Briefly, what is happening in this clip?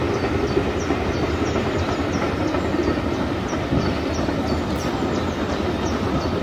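Carriages of a steam-hauled passenger train rolling across a brick viaduct, the wheels beating rhythmically over the rail joints and slowly fading as the last coaches pass.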